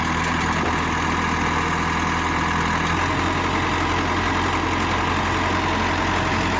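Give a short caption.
JCB 210S Series II backhoe loader's four-cylinder Perkins diesel engine running as the machine is worked.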